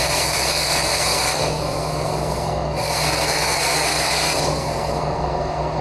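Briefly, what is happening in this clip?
Handheld plasma cutter hissing as it cuts the nuts off the bolts of a skid steer bucket's cutting edge, over a steady low hum.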